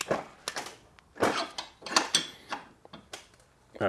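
Metal clinks and scrapes from hand tools on a metal tube clamped in a bench vise, as a thread-cutting tool is started on the tube. About six uneven strokes.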